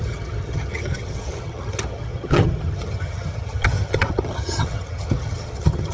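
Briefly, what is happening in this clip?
Irregular knocks, clicks and rattles of plastic and metal as a Vauxhall Corsa E's pedal box is pulled forwards and worked free of the bulkhead.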